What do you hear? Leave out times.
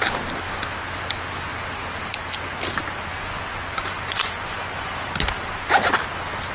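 Plastic buckles clicking and nylon webbing straps rustling as gear is fastened onto a tactical backpack.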